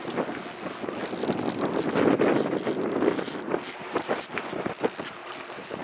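Big king salmon thrashing and splashing at the surface as it is brought to the landing net, with many short sharp splashes and the loudest stretch about two to three seconds in, over steady wind and water noise.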